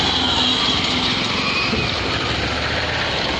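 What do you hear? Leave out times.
Road traffic moving over a level crossing: the engines of a light truck and a motorcycle running as they cross.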